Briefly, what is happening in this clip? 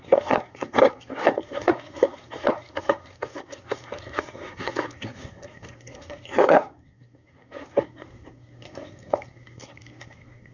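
A dog eating boiled rice and egg from a plastic bowl.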